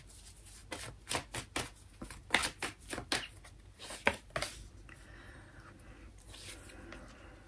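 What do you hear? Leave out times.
Tarot cards being shuffled by hand.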